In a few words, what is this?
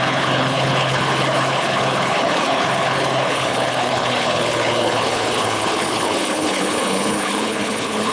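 truck engine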